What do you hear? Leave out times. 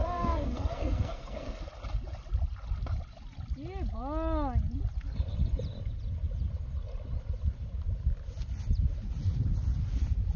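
A horse wading through a muddy pond, its legs sloshing the water, under a steady low rumble of wind on the microphone. A voice calls out briefly.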